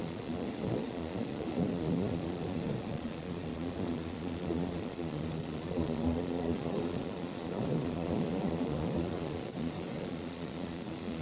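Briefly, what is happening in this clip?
Heavy rain and hail pouring down steadily, with thunder rumbling in repeated long swells.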